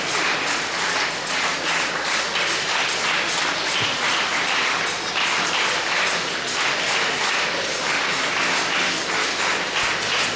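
Crowd noise from a large congregation: a steady hiss of many people moving about, with dense irregular taps and shuffles.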